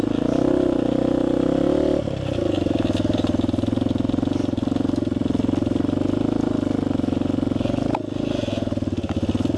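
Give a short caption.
Small single-cylinder four-stroke engine of a Romet CRS 125 enduro bike running hard off-road, its revs rising and falling with the throttle, dropping briefly a few times. Knocks and rattles from the bike jolting over rough ground.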